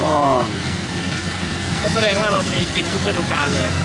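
Voices talking over the steady low hum of an idling engine.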